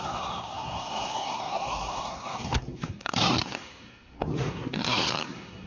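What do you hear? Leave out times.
Six-inch canister firework shells fired from a mortar tube, heard from right beside the tube.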